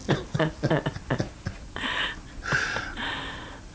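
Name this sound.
pebbles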